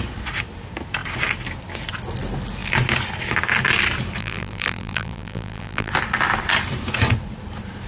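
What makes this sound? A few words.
key rings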